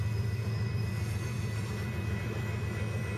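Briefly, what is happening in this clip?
Double-stack container train's loaded well cars rolling past at close range: a steady low rumble of steel wheels on rail, with thin, steady, high-pitched ringing tones over it.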